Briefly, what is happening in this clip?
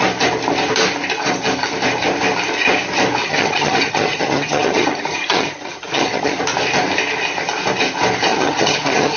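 A wooden spatula stirs cashews, almonds and pistachios in an aluminium kadai, the nuts clattering and scraping against the metal pan in a steady run of small clicks and occasional louder knocks. The nuts are being lightly roasted in a little ghee.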